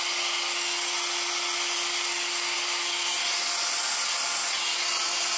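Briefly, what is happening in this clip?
Handheld hair dryer running steadily: rushing air over a constant motor hum. It is blowing wet acrylic pouring paint outward across a canvas to spread it into a bloom.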